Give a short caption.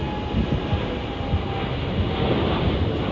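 Boeing 787 Dreamliner's twin GEnx turbofan engines at takeoff power as the airliner lifts off and climbs out: a steady jet rumble growing louder, with a whine that slowly falls in pitch.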